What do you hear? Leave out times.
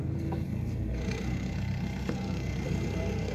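Steady low rumble of a small motorboat's engine running close by.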